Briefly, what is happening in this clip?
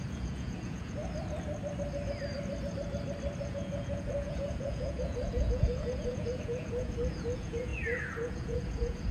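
Dawn chorus over a steady low rumble.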